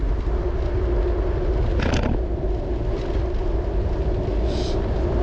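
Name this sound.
wind noise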